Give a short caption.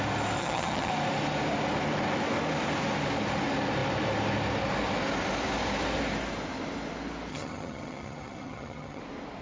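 ÖBB Cityjet electric multiple unit running past along the platform.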